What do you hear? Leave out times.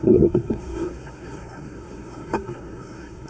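Knocks and clatter of a fishing rod and gear being handled aboard a rigid inflatable boat.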